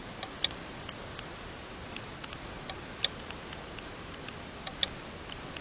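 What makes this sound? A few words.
Morse key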